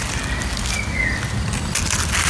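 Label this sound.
leaf litter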